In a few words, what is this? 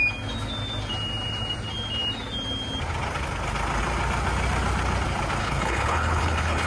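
truck engine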